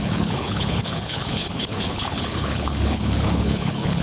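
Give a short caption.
Heavy rain falling on a tin roof: a dense, steady patter of drops.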